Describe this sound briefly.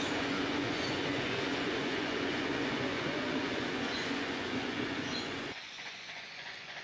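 Heritage train hauled by NSWGR 59 class steam locomotive 5917, with its carriages rolling past and a steady low hum.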